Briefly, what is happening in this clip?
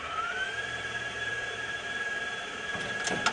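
Wheeled excavator's hydraulics whining as it lifts its clamshell bucket.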